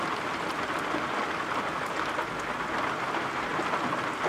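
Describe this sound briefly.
Steady rainfall: an even, unbroken hiss of rain with scattered faint drop ticks.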